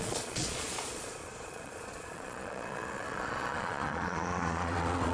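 A passing vehicle: engine and road noise swell from about halfway through to a peak near the end, then begin to fade. A couple of light knocks near the start.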